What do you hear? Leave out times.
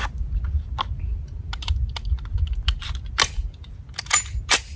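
Springfield 1911 A1 pistol being handled as it is readied to fire: light rattles and small clicks.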